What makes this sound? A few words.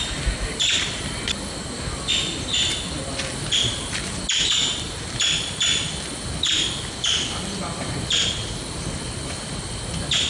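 animal call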